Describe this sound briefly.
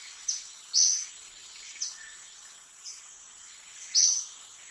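Steady high-pitched insect drone.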